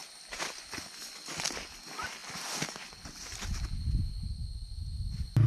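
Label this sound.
utility vehicle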